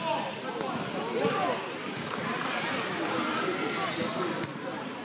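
A basketball bouncing on a hardwood gym court, with the chatter of many people in the echoing hall.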